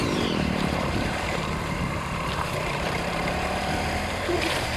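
Motorcycle engine running steadily while riding along, its pitch dropping briefly near the start as the engine slows.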